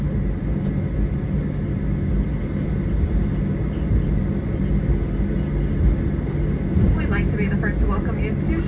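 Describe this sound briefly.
Steady cabin noise of an airliner taxiing after landing, heard from inside the cabin: the idling jet engines and rolling make a low, even hum.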